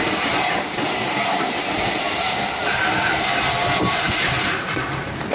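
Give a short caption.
A steady hiss.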